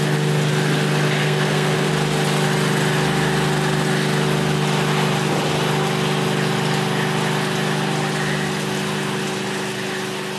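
Resistance seam welding machine welding the longitudinal seam of a stainless steel drum: a steady electrical hum with an even, rain-like hissing crackle from the copper wheel electrode as it rolls along the seam.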